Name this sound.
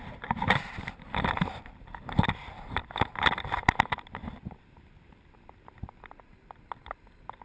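camera handling noise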